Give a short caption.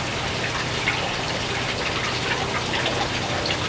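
Small garden fountain's water splashing and trickling steadily, with a few sharper splashes standing out.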